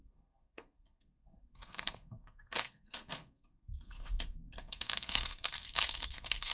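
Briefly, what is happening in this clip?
A foil trading-card pack being crinkled and torn open.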